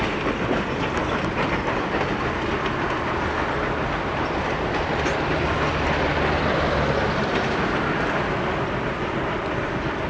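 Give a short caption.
Passenger cars of a steam-hauled train rolling on the rails, a steady wheel-and-rail rumble that slowly grows fainter as the train moves away.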